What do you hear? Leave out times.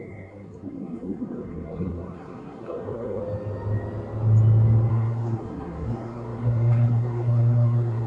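Wake boat's 6.2-litre Raptor 440 V8 inboard pulling away with full ballast.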